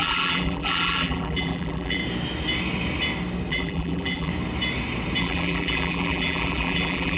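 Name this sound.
model locomotive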